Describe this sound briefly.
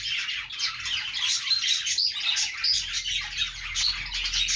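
Several caged budgerigars chirping and chattering together, a dense unbroken stream of short, high, overlapping calls with the odd squawk.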